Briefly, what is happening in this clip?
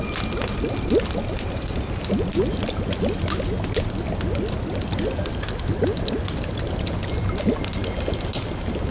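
Layered ambience of a bubbling cauldron and a crackling fire.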